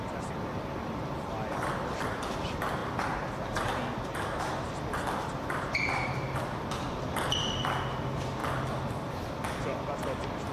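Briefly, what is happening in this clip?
Table tennis rally.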